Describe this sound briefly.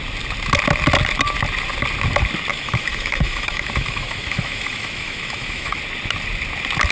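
Hailstones striking a GoPro's plastic waterproof housing: a dense, irregular patter of sharp ticks and taps, heavier in spells.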